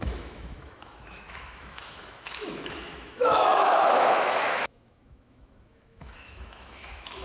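Table tennis ball clicking off bats and table during a rally, with short shoe squeaks on the court floor. About three and a half seconds in, a loud voice cry lasts about a second and a half and stops suddenly.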